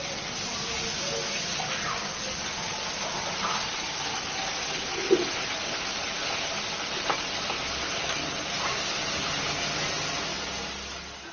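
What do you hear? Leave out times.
Battered chicken pieces sizzling in hot deep-frying oil in an iron kadai as a new batch is dropped in.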